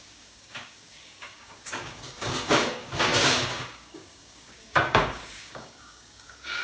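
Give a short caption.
A kitchen cabinet door under the sink opened and shut.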